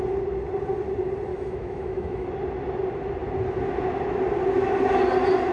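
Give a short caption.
Seoul Subway Line 6 train running, heard from inside the car: a steady rumble of wheels on rail.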